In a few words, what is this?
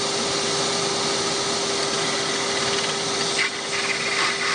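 wood lathe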